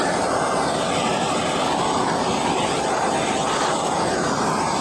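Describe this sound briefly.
Heat gun blowing a steady rush of hot air over wet epoxy to draw the bubbles out.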